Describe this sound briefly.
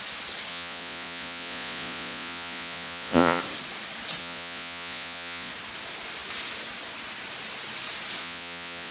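Steady background hiss, with faint brushing rustles of dry rice stalks being handled.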